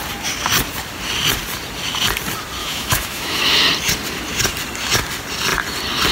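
Carving knife taking short slicing cuts on a wooden spoon blank: a string of faint, sharp clicks roughly every half second, with a few soft shaving scrapes between them.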